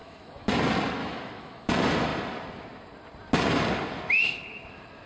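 Aerial firework shells bursting overhead: five sharp booms, each trailing off in a long rolling echo, the last two close together near the end. A brief high whistle sounds between the third and fourth booms.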